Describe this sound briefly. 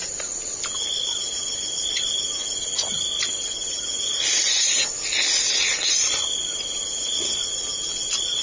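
Insects chirring: a steady high-pitched drone.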